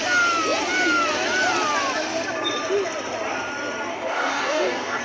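Chatter of a roadside crowd, with many voices, children's among them, talking and calling over one another, and motorbikes passing close by.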